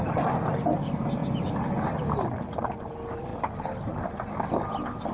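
Large wheel loader's engine running as its bucket digs into a pile of broken rock, with rocks clattering and knocking irregularly against the bucket and each other.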